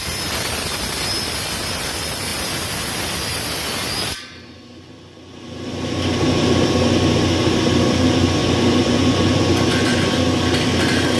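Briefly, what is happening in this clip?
Table saw blade cutting thin aluminium boat-hull sheet. Two long continuous cuts come first.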